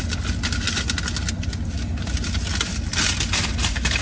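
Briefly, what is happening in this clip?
Steady low rumble of an idling car heard inside the cabin.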